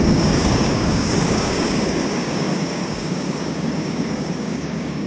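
Sea surf on the shore: a wave breaking and washing in, loudest at the start and slowly easing into a steady rush.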